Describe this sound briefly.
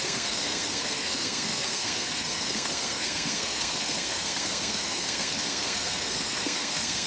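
Steady rush of flowing water from a stream, an even hiss that keeps the same level throughout.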